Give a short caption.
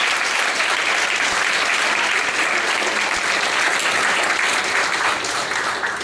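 The last chord of violins and clarinet dies away.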